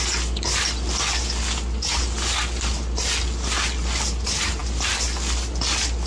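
A gloved hand tossing and mixing sliced chives, carrot, cucumber and onion with red pepper paste seasoning in a stainless steel bowl: a wet rustling stroke about twice a second.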